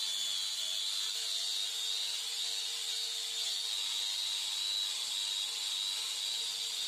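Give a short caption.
Handheld electric tool with a wire wheel brush running, buffing the rubber inner liner of a car tyre around a large hole to prepare it for a patch.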